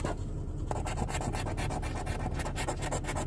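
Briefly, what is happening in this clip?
A coin scratching the coating off a scratch-off lottery ticket, in quick continuous rubbing strokes.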